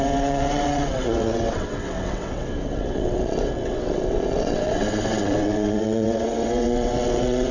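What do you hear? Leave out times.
Yamaha RX-King's two-stroke single-cylinder engine through a B2M racing exhaust, on the road.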